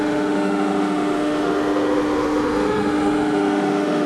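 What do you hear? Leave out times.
Steady machine hum made of a few fixed pitches over a low hiss, unchanging throughout.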